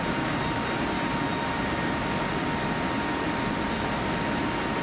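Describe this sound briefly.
Steady drone of a Lockheed C-130 Hercules's four turboprop engines mixed with wind rushing past the open rear ramp, heard inside the cargo hold, with a thin steady whine running through it.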